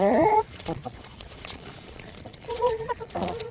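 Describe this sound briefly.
A flock of hens clucking as they feed on a pile of fresh weeds: short, contented calls.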